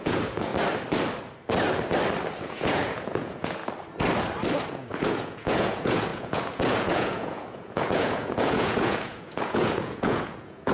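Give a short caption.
Many fireworks going off at once.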